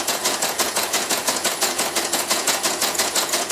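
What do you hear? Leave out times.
CNY E900 computerized embroidery machine stitching a design: a rapid, steady clatter of the needle mechanism, with a few sharper clicks standing out now and then. The machine is on a test run, embroidering normally.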